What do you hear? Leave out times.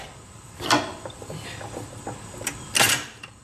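Irregular metallic clicks and clunks, about ten of them, some with a short ring after: the shift collars and gears of a John Deere 4430 Quad-Range transmission being slid by hand into and out of engagement as the ranges are checked.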